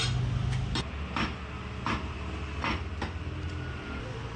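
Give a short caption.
Butcher's cleaver chopping goat meat on a wooden stump block.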